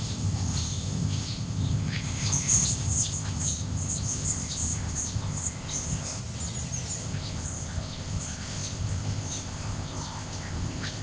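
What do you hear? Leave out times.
Baya weavers chirping.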